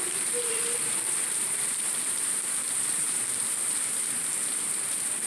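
Heavy rain pouring onto the pavement and the parked cars: a steady hiss thick with the patter of drops.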